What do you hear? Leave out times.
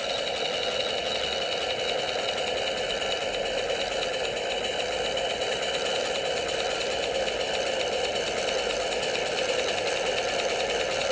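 Model Dolbeer steam donkey running steadily as its winch hauls a log in on the cable: a fast, even mechanical clatter that holds the same pace throughout.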